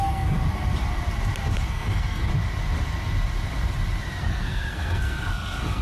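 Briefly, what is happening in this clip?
Interior running noise of a Fukui Railway F1000 low-floor tram: a steady low rumble with a few sharp clicks from the track.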